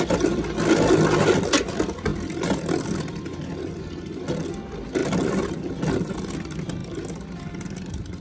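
Beyblade Burst top (Variant Lucifer on a Mobius driver) spinning and scraping across a plastic stadium floor as it circles the bowl, a rattling whir that gradually gets quieter as the top loses speed.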